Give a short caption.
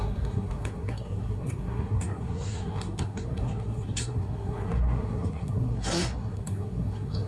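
Chewing and biting of food.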